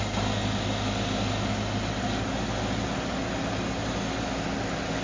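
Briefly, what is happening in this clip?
JCB tracked excavator's diesel engine running steadily while it works its boom, with scattered sharp knocks and clanks now and then.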